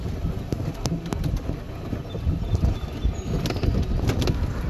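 Golf cart driving across a grass lawn: a steady low rumble with scattered light rattles and knocks, and wind buffeting the microphone.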